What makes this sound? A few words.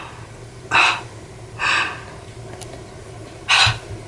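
breathing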